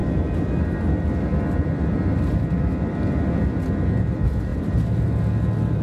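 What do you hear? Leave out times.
Airbus A321's jet engines heard from inside the cabin: a steady whine of several tones over a loud low rumble.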